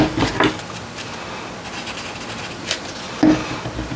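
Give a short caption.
Cardstock circles being handled and glued together on a tabletop: soft paper rustling and scraping.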